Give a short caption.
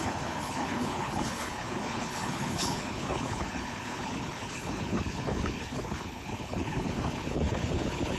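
Passenger train running at speed, heard from an open coach door: a steady rumble of the wheels on the rails, with scattered clacks as the wheels pass over rail joints.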